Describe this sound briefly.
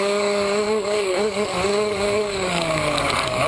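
Yamaha YZ125 two-stroke dirt bike engine heard from on the bike. Its pitch repeatedly rises and falls as the rider accelerates, shifts and backs off.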